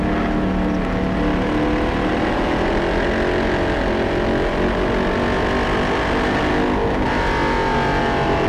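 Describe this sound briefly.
Vintage late model dirt-track race car's carbureted V8 running hard, heard from on board.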